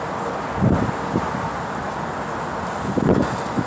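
Two short puffs of breath from a man smoking a cigar, one about a second in and one near the end, over a steady hiss of wind.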